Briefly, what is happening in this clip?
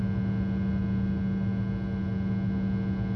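Rolls-Royce Tay 650-15 turbofan engines of a Fokker 100 in flight, heard inside the cabin beside the rear-mounted engine: a loud, steady drone with a strong low hum and many higher steady tones over rushing noise.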